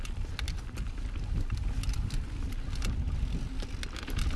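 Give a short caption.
Giant Trance full-suspension mountain bike riding over dirt singletrack and roots.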